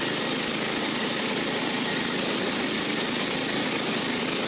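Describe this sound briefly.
Bolens riding lawn tractor's engine running at a steady speed while the tractor is driven along.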